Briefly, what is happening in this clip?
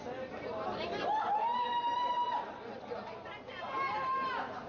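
Audience chatter in a large hall.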